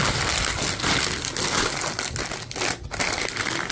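Clear plastic wrapping crinkling irregularly as hands handle it and pull a felt dust bag out of it.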